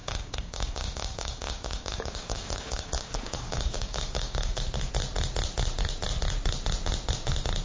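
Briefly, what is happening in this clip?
Fast, continuous tapping on a small round plastic lid right up against the microphone: a rapid, even stream of sharp clicks.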